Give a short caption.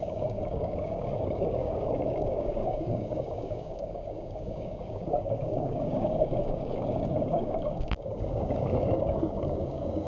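Muffled underwater noise recorded through an action camera's waterproof housing, with the gurgle of divers' regulator bubbles.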